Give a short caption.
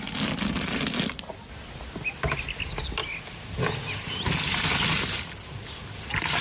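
Sliced coconut and basmati rice tipped into a large aluminium pot of boiling water, splashing in a string of short bursts.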